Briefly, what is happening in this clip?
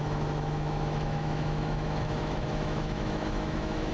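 Daihatsu Midget II's 660 cc three-cylinder engine pulling under load at highway speed through a one-off sport exhaust with its inner silencer removed, a loud, steady drone whose pitch creeps up slowly as the truck accelerates toward 100 km/h. Heard from inside the small cab, with road noise underneath.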